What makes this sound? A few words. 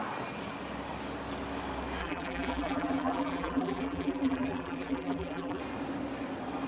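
road traffic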